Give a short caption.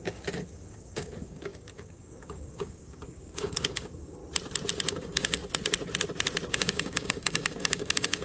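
Torpedo 18B manual portable typewriter being typed on quickly.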